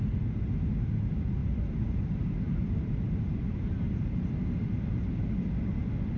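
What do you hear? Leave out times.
Steady low rumble of cabin noise in a Boeing 737-800 on approach: its CFM56-7B engines and the airflow heard from a window seat, with a faint steady whine above it.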